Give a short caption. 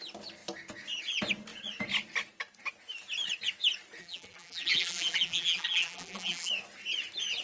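A brood of young bantam chickens peeping without a break: many short, high, downward-sliding peeps overlap. Faint scratching and pecking rustles in wood shavings underneath.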